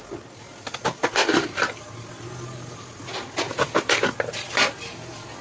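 Knife cutting raw bottle gourd (lauki) over a plate: sharp clicks and taps come in two bunches, about half a second in and again from about three to four and a half seconds in.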